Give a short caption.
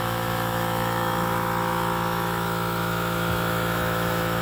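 FoodSaver vacuum sealer's pump running with a steady hum, drawing the air out of a bag of diced onions and shrinking it tight.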